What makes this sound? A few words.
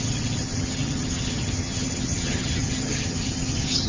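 room noise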